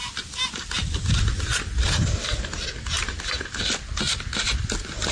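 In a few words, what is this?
spray bottle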